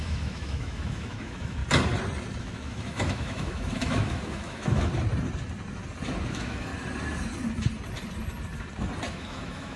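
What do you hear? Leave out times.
Automated side-loader garbage truck running at idle while its arm lifts and empties carts, with several sharp bangs as the carts are shaken out over the hopper.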